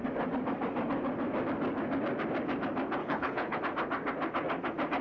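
GWR Hall class two-cylinder 4-6-0 steam locomotive climbing a 1 in 110 bank with a passenger train, its exhaust beating in a rapid, even rhythm.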